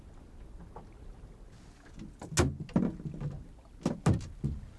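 A conger eel being landed into a small boat: several loud thumps and knocks against the hull and deck, in two bursts about two and a half and four seconds in. A steady low rumble of wind and water runs underneath.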